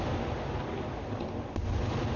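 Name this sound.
fireworks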